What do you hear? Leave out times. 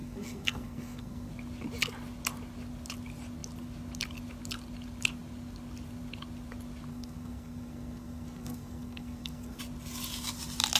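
A person chewing close to the microphone: scattered small clicks and smacks over a steady low hum.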